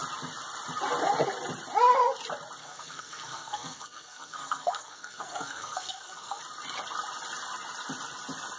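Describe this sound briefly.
Kitchen faucet's spray head running steadily into a sink full of water, with small splashes from a baby's hands.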